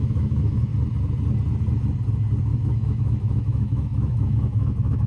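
Cammed, naturally aspirated 6.2 L LS V8 in a street race truck, running steadily and loudly with a choppy, uneven beat.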